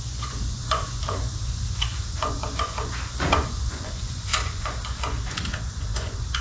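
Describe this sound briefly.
Irregular light metallic clicks and taps, from hand tools working the adjustment hardware on a Wood-Mizer LT35 sawmill head, over a low steady hum.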